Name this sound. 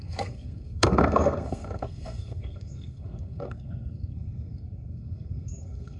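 stone pounding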